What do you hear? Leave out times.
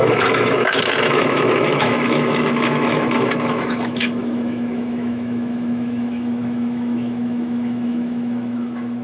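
Penny-pressing souvenir machine: coins clink into the slot.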